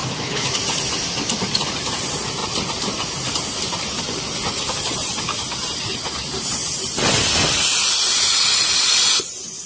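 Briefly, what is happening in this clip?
Two miniature steam locomotives running, a steady noisy clatter full of small clicks.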